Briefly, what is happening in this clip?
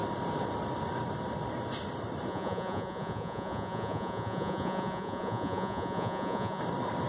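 TTC Flexity Outlook low-floor streetcar running along its route, heard from inside the passenger cabin. It makes a steady rumble of rolling and running noise with a constant thin high hum.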